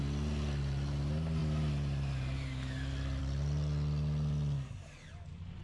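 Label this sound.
4x4 engine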